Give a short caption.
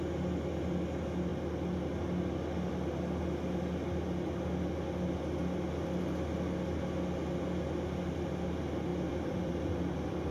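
Large diesel engines of heavy mining machinery running, a loud steady drone.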